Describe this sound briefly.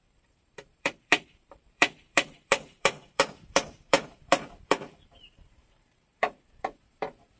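A blade chopping into wood or bamboo.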